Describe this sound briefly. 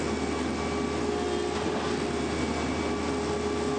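Truck-mounted concrete boom pump pumping.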